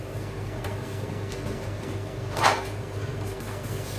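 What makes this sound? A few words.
butcher knife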